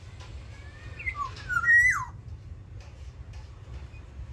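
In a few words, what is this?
oriole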